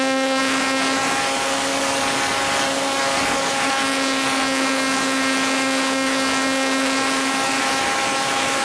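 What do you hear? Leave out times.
Electric motor and propeller of a ParkZone T-28 Trojan RC plane heard from on board in flight: a steady, loud whine with a hiss of rushing air.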